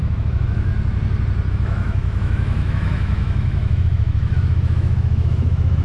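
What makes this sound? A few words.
vehicle engine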